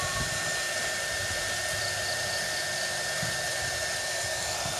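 Small craft heat gun running, a steady blowing hiss with a thin steady whine, as it heats plastic wrap to shrink it tight around a small box.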